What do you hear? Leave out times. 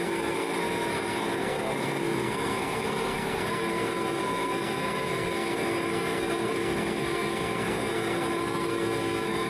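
Mori Seiki NT 4300 DCG turning and milling center running, its milling spindle turning a tool amid spraying coolant.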